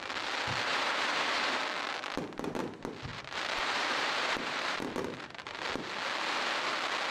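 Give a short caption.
A 100-shot fan-shaped fireworks cake (AP Feuerwerk 40-51) firing.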